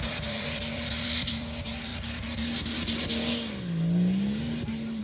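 BMW M57 inline-six turbodiesel in a Jeep Cherokee XJ, held at high revs under load as the wheels spin up a snowy slope. The revs hold steady, then drop and pick up again a couple of times over the last two seconds.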